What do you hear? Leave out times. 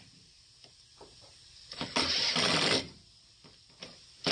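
Cordless power driver running in four short bursts, driving in the screws of a carburetor's diaphragm cover.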